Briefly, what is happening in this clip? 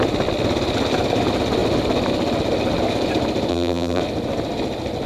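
Motorcycle engine running as the bike rides down a rough dirt trail, its pitch rising and falling with the throttle, heard through a helmet-mounted camera.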